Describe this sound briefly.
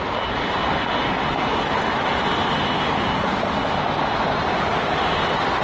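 Twin jet engines of an Airbus A330 at taxi power, a steady rush with a faint high whine.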